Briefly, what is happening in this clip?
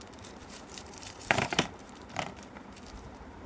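Hands unwrapping a phone battery from its paper and plastic packaging: scattered crinkles and clicks.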